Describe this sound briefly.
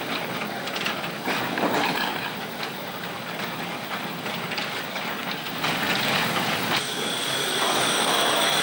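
Saxon-Meyer narrow-gauge steam tank locomotives at their depot.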